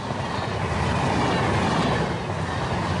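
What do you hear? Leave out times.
Indian Railways WDM3A diesel-electric locomotive running past at speed with a Shatabdi Express rake of LHB coaches. The engine grows louder as it approaches.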